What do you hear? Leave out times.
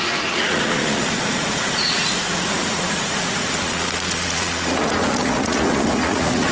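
Sheet-metal barrel rumbling and clattering as it rolls over a concrete floor.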